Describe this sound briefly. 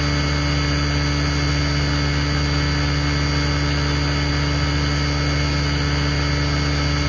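Steady low electrical hum with an even hiss above it, unchanging.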